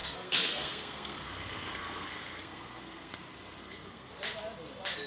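Several sharp clicks with a bright ringing edge over a steady street background. The loudest comes about half a second in and is followed by a rushing hiss that fades over the next two seconds.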